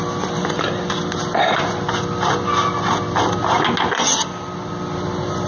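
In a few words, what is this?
tractor handling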